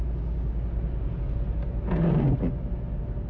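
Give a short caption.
Steady engine and tyre noise inside a moving car's cabin on a wet road.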